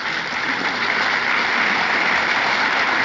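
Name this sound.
applause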